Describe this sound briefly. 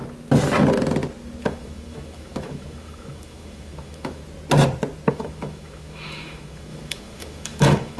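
Cardboard speaker box being wrestled open by hand.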